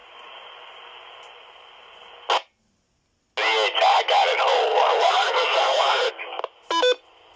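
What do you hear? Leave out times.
Handheld FM transceivers receiving a 2-meter amateur repeater.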